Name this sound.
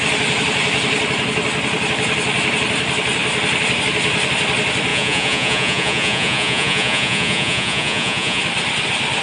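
sawmill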